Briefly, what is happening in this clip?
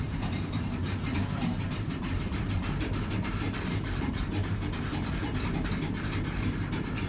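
Chain lift of a boat chute water ride hauling the boat up the lift hill: a steady, rapid clicking and clanking of chain and ratcheting mechanism over a constant low hum.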